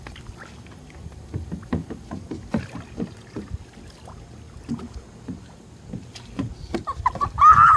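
Kayak paddle strokes in calm water: small, irregular splashes and drips from the blades. Near the end a loud, wavering high call sounds for about a second and breaks off, falling in pitch.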